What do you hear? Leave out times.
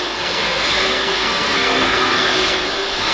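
Steel fabrication noise.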